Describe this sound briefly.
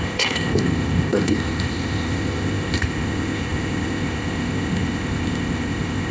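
Flair bartending tin and bottle clinking now and then as they are tossed and caught: a handful of sharp metallic clinks that ring briefly.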